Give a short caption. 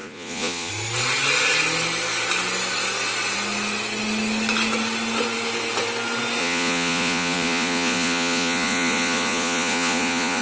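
Vintage Hamilton Beach three-spindle milkshake mixer starting up.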